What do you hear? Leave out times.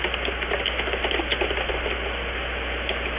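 Typing on a computer keyboard.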